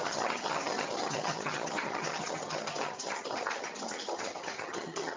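A small audience, mostly children, clapping hard and fast, a dense steady patter of many hands that dies away at the very end.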